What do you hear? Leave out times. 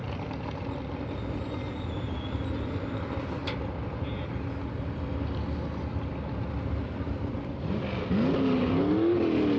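Classic modified pulling tractor engine rumbling low with wind on the microphone.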